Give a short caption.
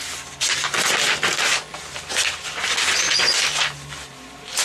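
Papers being rustled and shuffled while someone searches for a homework sheet, in irregular bursts with small knocks and clicks of handling between them.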